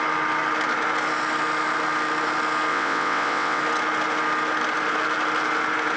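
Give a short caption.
Drill press spinning a buffing wheel while the knife's metal guard is polished against it.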